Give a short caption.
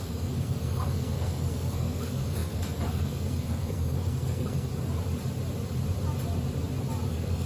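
Steak and vegetables sizzling on a teppanyaki hotplate, with occasional clicks and scrapes of a metal spatula on the griddle, over a steady low rumble.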